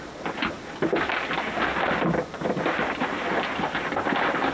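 Newspaper crinkling and rustling in short, irregular crackles as a tightly rolled newspaper bundle is handled and tied with a palm leaf.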